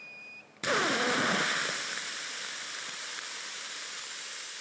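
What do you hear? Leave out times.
Two short high beeps.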